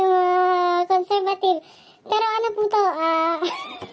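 A high-pitched voice singing in long held notes. It holds one steady note for about a second, then a few short notes, pauses around the middle, and sings another long held note.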